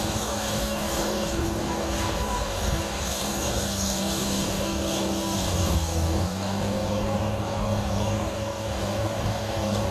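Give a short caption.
Heavy equipment's diesel engine running at a steady speed.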